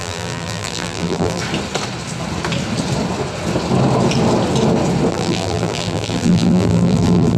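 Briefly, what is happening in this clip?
Thunderstorm: rain falling, with many sharp drop ticks.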